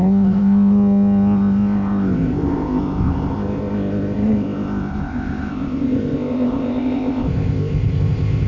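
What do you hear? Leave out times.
Honda Civic Type R EP3's four-cylinder engine heard from inside the cabin on the highway, with a loud drone.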